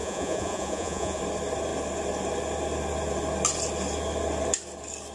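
A pot of soup boiling on the stove: a steady, noisy rush with a low hum, and a ladle clinking against the aluminium pot twice near the end.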